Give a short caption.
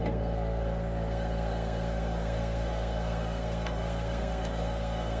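A steady, unchanging motor drone, like an engine running at a constant speed.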